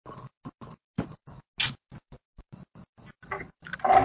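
Glitching, dropped-out stream audio: a stutter of short clicks and chopped-up fragments, broken by gaps of dead silence, with a slightly longer, louder burst about three and a half seconds in.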